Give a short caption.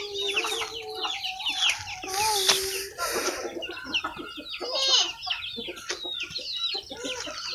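Chickens clucking and calling, with many short high calls repeating throughout.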